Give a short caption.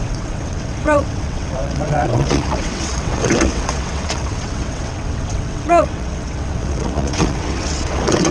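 Sculling boat being rowed at a steady rate.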